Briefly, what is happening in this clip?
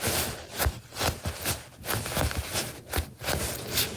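Hands squeezing and handling foam squishy toys: irregular soft rustles, scratches and sharp little taps as fingers press, rub and turn the foam.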